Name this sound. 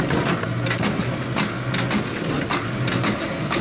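inkjet printer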